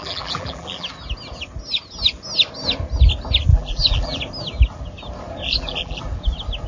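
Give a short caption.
A brood of baby chicks peeping, many short high cheeps, each dropping in pitch, following one another almost without a break. A few soft low thumps underneath.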